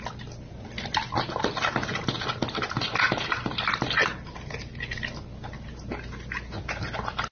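Pet pig chewing and smacking its lips while eating off a knife: soft, irregular wet clicks and smacks, busiest in the middle and thinning toward the end.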